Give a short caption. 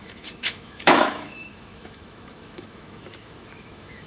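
Honeybees buzzing steadily as a massed swarm, broken by a few sharp knocks.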